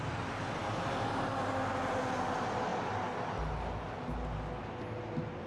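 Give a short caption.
Boeing 777-300ER's twin GE90 turbofans on final approach, the roar growing louder as the jet comes in low overhead.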